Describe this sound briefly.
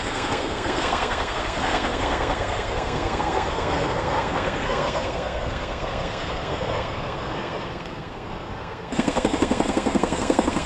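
Boeing CH-47 Chinook tandem-rotor helicopter running in flight, with a steady beat of rotor and engine noise.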